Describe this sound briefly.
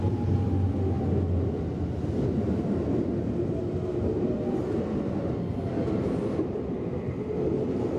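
JR West suburban electric train approaching and running past close by.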